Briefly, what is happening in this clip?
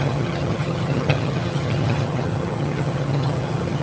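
Wire whisk mixing cream and water in a bowl: faint, even swishing with a light tick of the wires against the bowl now and then, over a low steady hum.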